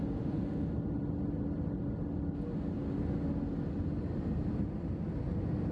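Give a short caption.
Airbus A319 cabin noise on approach, heard from a window seat over the wing: the steady rush of the jet engines and airflow, with a steady droning tone running through it.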